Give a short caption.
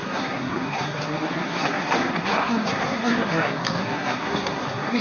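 Golden retriever puppy and adult golden retriever play-growling at each other in short low grumbles while they wrestle.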